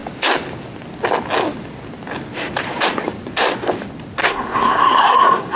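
A baby sucking and smacking on a mesh fruit feeder: a handful of short wet clicks and smacks, then a soft baby vocalization near the end.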